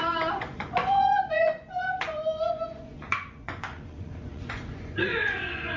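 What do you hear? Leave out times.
Table tennis rally.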